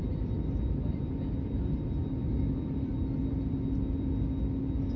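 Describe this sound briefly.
Airliner cabin noise on the landing approach: a steady roar of the jet engines and rushing air, with a constant low hum running through it.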